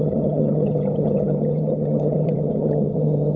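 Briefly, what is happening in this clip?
Underwater diver propulsion scooter running steadily: a constant motor and propeller hum with a few held tones, heard underwater.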